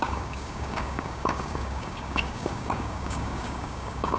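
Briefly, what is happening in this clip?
Scattered, faint, sharp knocks of tennis balls bouncing and being hit on a hard court, over a low steady outdoor background.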